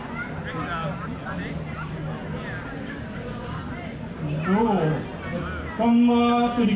Bestensee, Deutschland - tombola at Gaststätte Seeblick
weekend summer party and tombola, village of Bestensee
(Sony PCM D50, Primo EM172)